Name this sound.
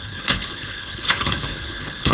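cooking pot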